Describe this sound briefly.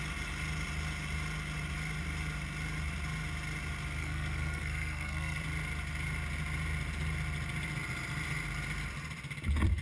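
Kart engine heard from the driver's seat, with wind on the microphone.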